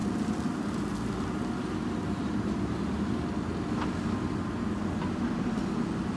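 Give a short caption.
JCB 3DX backhoe loader's diesel engine running steadily under load while the backhoe arm digs and swings soil, with a couple of brief light clicks.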